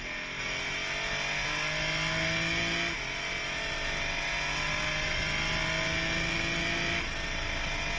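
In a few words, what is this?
race car engine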